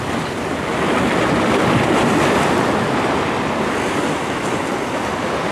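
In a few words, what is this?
ocean waves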